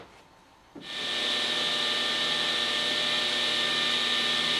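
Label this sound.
table saw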